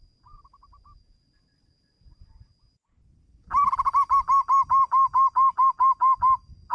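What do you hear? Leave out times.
Zebra dove singing: about five bouts of rapid, staccato cooing notes.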